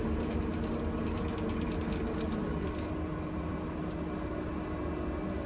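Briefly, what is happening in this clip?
Bobcat E50 mini excavator's diesel engine running steadily, heard from inside the cab, with a hydraulic whine whose pitch shifts as the boom and bucket are worked.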